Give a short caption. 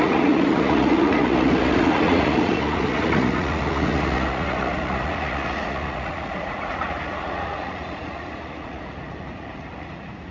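Prameks commuter train sounding a long, steady horn blast as it approaches while its running noise grows louder.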